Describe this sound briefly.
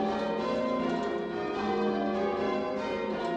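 A ring of church tower bells being change-rung, the bells striking one after another in a steady, unbroken rhythm, heard from the ringing chamber below them.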